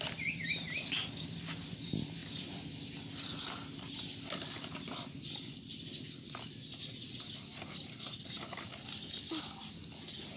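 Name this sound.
insect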